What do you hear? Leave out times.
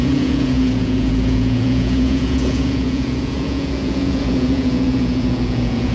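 Scania N310UA articulated bus heard from inside the cabin while driving: a steady engine drone under road noise.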